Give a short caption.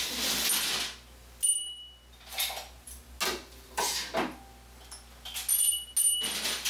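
Small household objects being picked up, shuffled and set down on a shelf: a string of short rustles, scrapes and knocks.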